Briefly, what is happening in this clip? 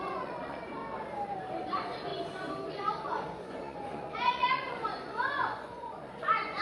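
Many children's voices talking and calling out over one another.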